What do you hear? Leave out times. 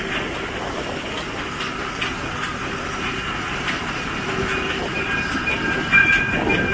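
Steam locomotive 414.096, a 1906 StEG-built Austrian 0-8-0, running along the line, heard from the front of the engine: a steady running noise with irregular clicks of the wheels over the rail joints.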